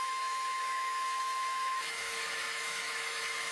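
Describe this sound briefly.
CNC milling machine spindle running at high speed with a steady whine over the hiss of a small end mill cutting aluminium.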